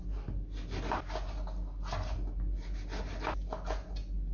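Kitchen knife slicing an orange with its peel into small pieces on a cutting board: a series of short cutting strokes, with two sharp taps as the blade hits the board.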